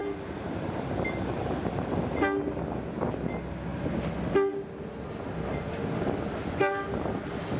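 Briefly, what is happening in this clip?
Diesel rail locomotive running.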